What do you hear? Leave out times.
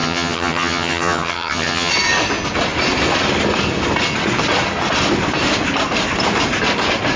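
Loaded pulpwood cars of a freight train rolling past at close range: a continuous clatter of steel wheels over the rail joints, with a few brief high-pitched wheel squeals.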